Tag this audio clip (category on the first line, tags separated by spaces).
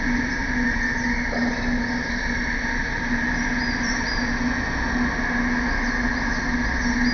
Soundscapes > Nature
Dendrophone raspberry-pi artistic-intervention data-to-sound soundscape phenological-recording natural-soundscape alice-holt-forest weather-data modified-soundscape sound-installation nature field-recording